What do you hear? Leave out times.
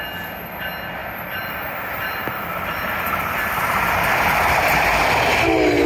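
New Jersey Transit trains.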